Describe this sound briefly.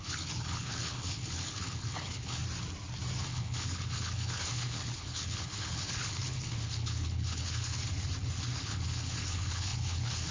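Chicken pieces being pressed and turned by a plastic-covered hand in a glass bowl of flour and cornflour: soft, irregular rustling and scrunching of the dry flour coating.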